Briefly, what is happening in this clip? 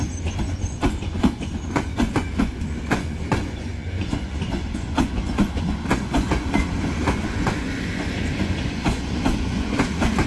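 Romanian CFR passenger coaches rolling past, their wheels clicking rhythmically over the rail joints above a steady low rumble.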